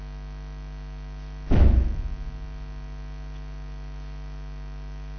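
Steady electrical mains hum, with one loud, low thump about two seconds in.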